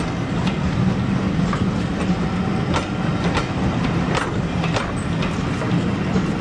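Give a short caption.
A steam-hauled train passing.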